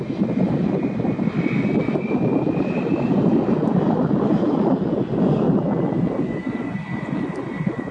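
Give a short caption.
Airbus A320's two IAE V2527-A5 turbofan engines running with a loud roar and a high whine during the landing roll.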